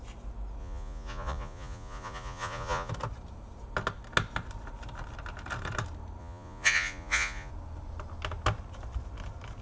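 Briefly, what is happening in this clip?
Irregular small clicks and short rattles of a screwdriver turning small screws out of a laptop's plastic bottom case, with the case and screws being handled, over a steady low hum.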